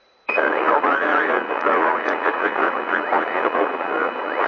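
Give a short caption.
Aircraft radio heard through the intercom feed.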